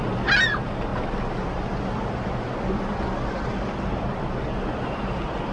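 A single short bird call, under half a second, shortly after the start, over a steady low hum and an even wash of noise.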